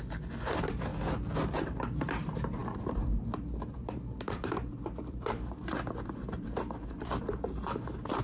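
Cardboard-backed plastic blister pack being torn open by hand: the paper backing rips and crackles in a run of irregular sharp crackles, loudest around the middle.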